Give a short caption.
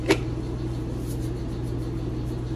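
Steady low mechanical hum.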